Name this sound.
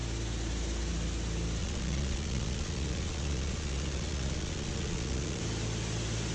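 aircraft engine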